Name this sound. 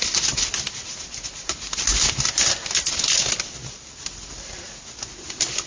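finger rubbing paper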